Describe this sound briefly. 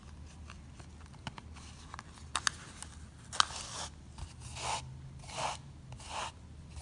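Yarn being drawn through a CD loom's yarn warp with a metal weaving needle: soft, irregular rustling strokes in two bunches, with a few sharp clicks among them.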